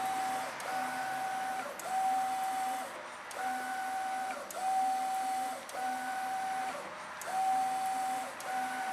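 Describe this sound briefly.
Mimaki GP-604 direct-to-garment printer printing on a t-shirt.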